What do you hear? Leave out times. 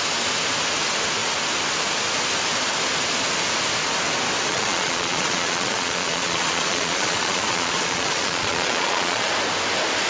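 Turbojet engine of a jet funny car: a quick run of about five pulses.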